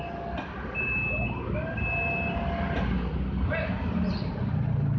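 Electric scissor lift's warning alarm giving short, high beeps about once a second, which stop about halfway through. A low engine rumble grows near the end.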